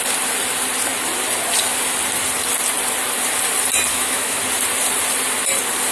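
Urad-dal fritters sizzling steadily in hot oil in a steel kadai, being turned with a slotted spoon that clinks lightly against the pan twice, about three and a half seconds in and again near the end.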